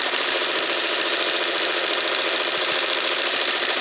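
Impact wrench hammering steadily on a rusted, seized nut, cutting off shortly before the end. The nut does not break loose.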